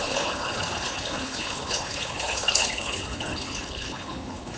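Water poured from a jug into a Thermomix mixing bowl, a faint steady trickle with a few small drips.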